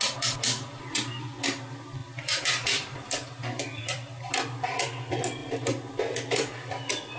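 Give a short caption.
Small neodymium magnet balls clicking sharply as blocks of them are snapped onto a magnet-ball wall, in irregular bursts of clicks.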